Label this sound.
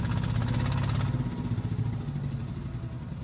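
engine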